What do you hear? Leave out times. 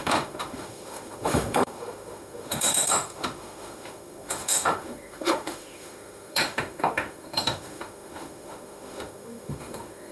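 Scattered metallic clinks and knocks from hand tools: the chainsaw's combination spark plug spanner and the removed spark plug being handled and set down on a wooden workbench.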